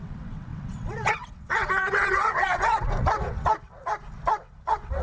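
Young German shepherd barking at a protection-training helper while guarding him: high, whiny yelps running into a rapid string of barks, then separate sharp barks about two to three a second. The whine in the barking is typical of a young dog still learning to guard.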